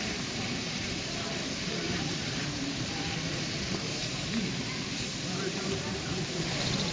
Dubrovnik, Stradun, July 1992, first washing of pavement after months of bombardment - water, finally!
jet of water recorded from ground level, voices of inhabitants and workers